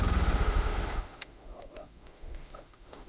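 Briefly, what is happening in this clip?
Trials motorcycle engine revving up and down as it is ridden, over a haze of noise like wind on a helmet microphone.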